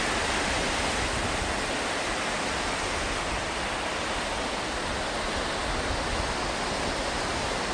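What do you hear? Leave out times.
Steady wash of sea surf, with wind rumbling on the microphone.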